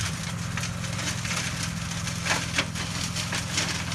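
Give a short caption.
MAK 2.000 heavy-duty branch collector and flail shredder chewing up pruned peach branches: a rapid run of sharp wood cracks and splintering.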